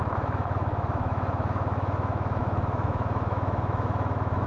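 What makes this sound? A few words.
motorcycle engine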